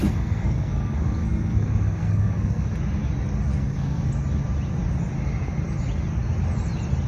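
Outdoor ambience: a steady low rumble, with a light knock just under half a second in and a few faint bird chirps.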